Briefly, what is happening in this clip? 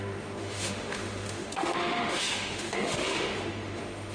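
Bone-in pieces of raw lamb carcass dropped one after another into a large metal basin: about five heavy thuds at uneven intervals.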